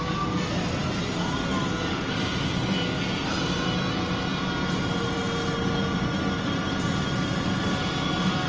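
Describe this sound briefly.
Paint spray gun hissing with compressed air while sealer is sprayed, the hiss breaking off briefly a couple of times as the trigger is released. Under it runs a steady mechanical hum of several tones.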